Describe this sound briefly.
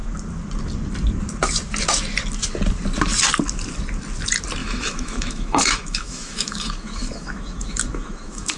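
People eating a meal of rice and curry: irregular chewing, crunching and small mouth clicks.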